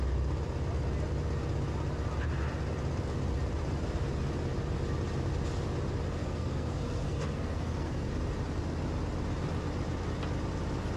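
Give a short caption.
Construction machinery engine running steadily at a low drone.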